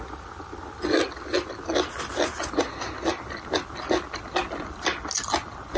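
A person chewing a mouthful of asparagus curry close to the microphone: faint, soft crunches and mouth clicks, two or three a second.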